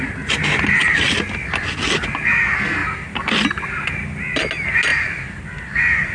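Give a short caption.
Crows cawing repeatedly, with scattered sharp clicks and knocks among the calls.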